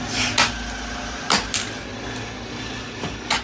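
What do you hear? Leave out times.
Plastic retaining clips of a Dell Inspiron 5559 laptop's bottom cover snapping loose as it is pried off by hand. About half a dozen sharp clicks.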